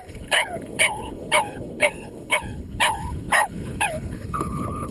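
A dog whining and yelping over and over, about three short high cries a second, then one longer steady whine near the end. The dog is excited and frantic to get at a musky held in the landing net beside the boat.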